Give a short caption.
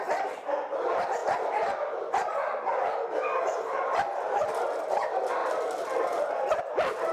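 Many dogs barking at once in a shelter kennel, a dense, unbroken din of overlapping barks with no pause.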